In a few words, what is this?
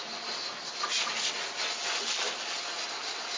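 wok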